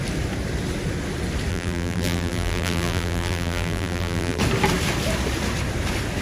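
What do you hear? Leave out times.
Steady rumble of wind on the microphone over the lapping water of an outdoor sea lion pool.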